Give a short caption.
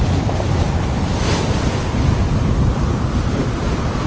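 Water rushing past the hull of a sailboat under way, with wind buffeting the microphone.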